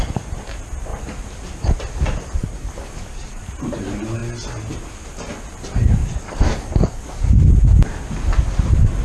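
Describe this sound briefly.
Footsteps scuffing and knocking over a rubble-strewn concrete floor in irregular steps.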